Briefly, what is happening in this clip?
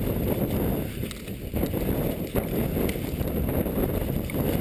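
Mountain bike riding over rough, tussocky grass, heard as a loud, steady rumble of wind on the microphone and tyres on the ground, with scattered rattles and knocks from the bike over bumps.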